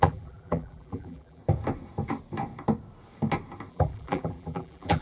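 The Acme-threaded saddle lead screw of a Warco WM16B milling machine is wound by its handwheel as it is fed in to meet its nut. It makes a run of light, irregular metal clicks and knocks, about three a second.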